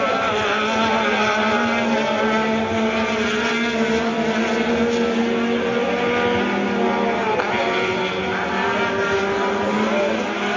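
Race car engines running on a circuit: a loud, steady drone of several held engine notes, some shifting slowly in pitch.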